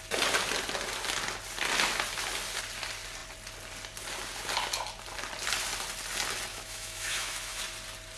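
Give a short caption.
Houseplant repotting: a few light clinks and knocks of a plant pot being handled.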